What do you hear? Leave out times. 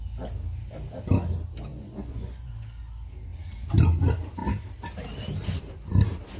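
Pigs grunting while a sow nurses her litter of piglets.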